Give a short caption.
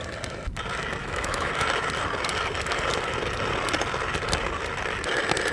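Kalita wooden-box hand coffee mill being cranked, its burrs crunching roasted coffee beans in a dense, crackling rattle.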